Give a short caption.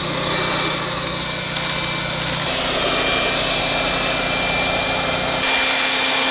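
A small gasoline portable generator runs steadily while a handheld electric sewing machine whines as it stitches the edges of two artificial-turf rolls together. The sound jumps in loudness abruptly a few times.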